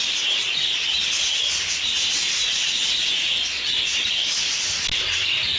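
Steady, faint high-pitched chatter of a flock of budgerigars in the breeding aviary, with no single call standing out.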